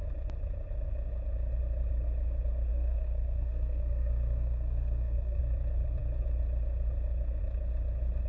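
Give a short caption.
Piper Cherokee 140's four-cylinder Lycoming engine and propeller running steadily at low taxi power, heard from inside the cabin as a loud, even drone.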